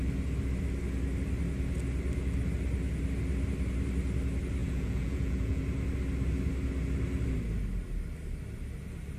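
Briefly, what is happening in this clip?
A motor runs with a steady hum and rumble.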